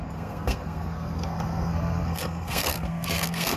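An aluminium standing seam roof clamp being handled and positioned on the metal roof seam: a sharp click about three-quarters of a second in, then a quick run of scrapes and knocks of metal on metal from about two and a half seconds in, over a steady low hum.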